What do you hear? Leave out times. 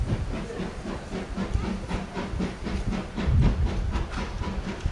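Steam locomotive working, out of sight: a quick, even run of exhaust beats over a steady hiss.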